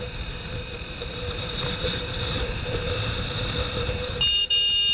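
Motorcycle riding in traffic with steady engine and wind noise, then a horn blares for about a second near the end and cuts off suddenly.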